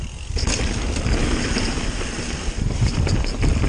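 Mountain bike riding fast down a dirt trail: wind buffeting the camera's microphone over tyre rumble and the rattle of the bike. A brief lull just after the start is followed by a sharp knock under a second in.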